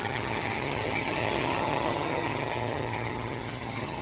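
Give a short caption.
A small car's engine running as it drives slowly past at close range on a rutted dirt road.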